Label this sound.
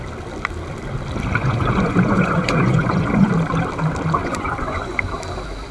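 scuba bubbles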